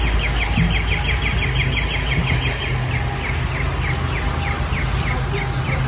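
A bird calling a long run of short, falling chirps, fast at first, then slowing and fading away, over a steady low hum.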